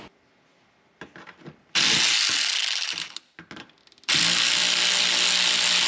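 Pneumatic air ratchet running on a bumper-cover bolt: a few light clicks of handling, a loud run with air hiss of about a second, a short pause, then a second steady run from about four seconds in.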